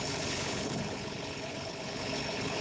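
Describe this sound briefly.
An engine idling steadily, with a steady high whine over it and a few light knocks scattered through.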